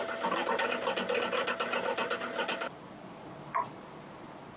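Milling machine face mill taking a light interrupted cut across a metal ball: rapid, even ticking as the cutter inserts strike the work, over a steady tone. The sound cuts off suddenly about two and a half seconds in, and one light click follows about a second later.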